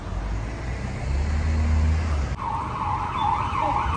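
Street traffic rumble, then about halfway through an emergency-vehicle siren starts up suddenly, yelping fast up and down about twice a second.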